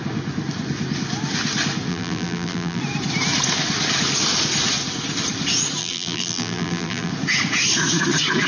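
Dry leaf litter rustling and crackling as macaques walk and shuffle over it, over a steady low rumble. About seven and a half seconds in, a few short high-pitched cries.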